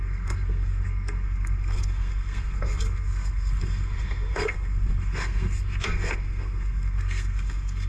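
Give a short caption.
A diesel fuel injector is worked down into its bore in the cylinder head, making scattered small metallic clicks over a steady low hum.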